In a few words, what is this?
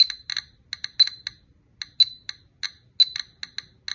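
clinking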